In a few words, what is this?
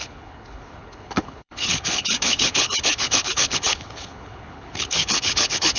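knife carving wood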